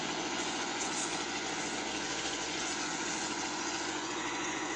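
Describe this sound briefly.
Massey Ferguson 265 tractor's three-cylinder diesel engine running steadily under heavy load as it hauls an overloaded sugarcane trolley, the weight enough to lift its front wheels off the ground.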